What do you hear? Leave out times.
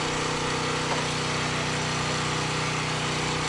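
A small engine running steadily at a constant speed, a continuous drone that does not change.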